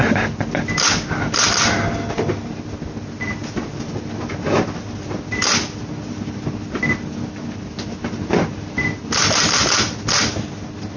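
A baby's hands slapping and patting a plastic high-chair tray in short bursts of quick taps, the longest run about nine and a half seconds in, with quiet stretches between.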